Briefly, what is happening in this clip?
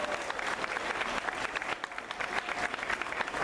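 Large audience applauding: dense, steady clapping from many hands, with a few voices faintly over it.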